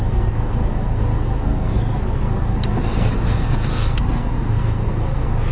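Steady low mechanical hum in the background, with a few faint light clicks and rustles in the middle as a pedal pad and pen are handled.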